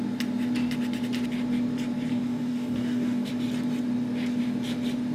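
Origami paper button toys pressed and squeezed by fingers, giving a run of irregular light paper clicks and crinkles. A steady low hum runs underneath and is the loudest part.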